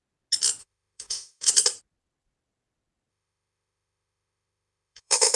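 Reed calligraphy pen (qalam) scratching across paper as it draws a letter: three short scratches about half a second in, then a quicker run of scratching near the end.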